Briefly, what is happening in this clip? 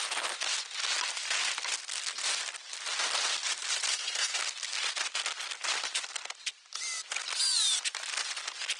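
Plastic tarp rustling and crinkling as it is pulled and folded over a log roof.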